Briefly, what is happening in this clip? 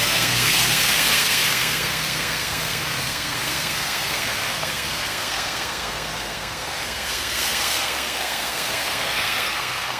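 Steady hiss and patter of wet snow and sleet falling on the street and parked cars.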